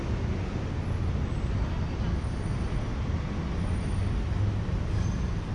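Steady traffic noise of a busy city road, with vehicles running past and a low rumble.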